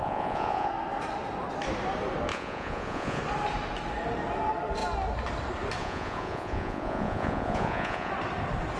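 Voices carrying through an ice hockey arena, with a few sharp clacks of sticks and puck on the ice and boards.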